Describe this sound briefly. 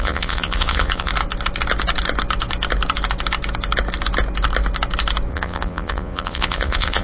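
Continuous typing on a Tofu 60 sixty-percent mechanical keyboard fitted with Tai-Hao keycaps: a fast, dense patter of keystroke clacks.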